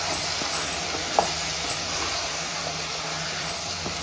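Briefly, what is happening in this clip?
Chicken pieces sizzling in hot oil in a pot while a wooden spatula stirs them through the spice powders, with a few sharp knocks of the spatula against the pot.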